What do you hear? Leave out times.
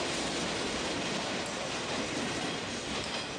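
Electric commuter train running away along the track, its wheels clicking over the rail joints. The rumble fades steadily as it recedes.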